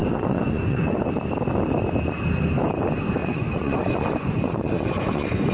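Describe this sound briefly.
Single turbofan engine of an F-16 fighter jet running: a steady, loud roar with a thin high whine that slowly falls in pitch.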